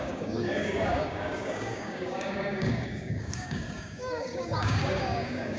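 Basketball bouncing on a hardwood gym floor, a few separate thuds, under the chatter of voices echoing in a large gym.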